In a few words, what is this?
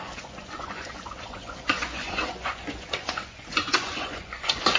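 spatula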